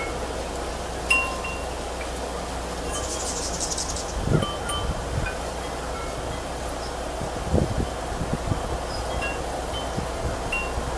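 Wind chimes tinkling irregularly, single short notes at different pitches, with a few low gusts of wind on the microphone about four and seven and a half seconds in.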